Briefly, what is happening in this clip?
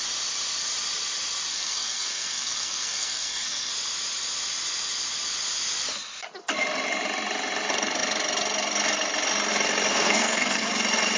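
Woodturning work on a large wood lathe.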